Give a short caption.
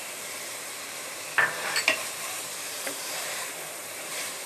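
Steady sizzling of a spiced soya-chunk masala frying in oil in a pan as green peas are added and stirred in, with a few sharp clacks of the spoon against the pan.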